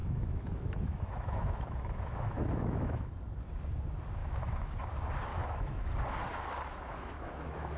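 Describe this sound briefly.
Wind buffeting a body-worn action camera's microphone as a skier descends, a steady heavy rumble over the hiss and scrape of skis sliding and turning on packed snow.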